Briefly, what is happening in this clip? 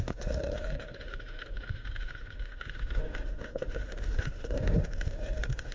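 Water noise heard underwater: a steady rush with gurgling, broken by scattered clicks and low knocks.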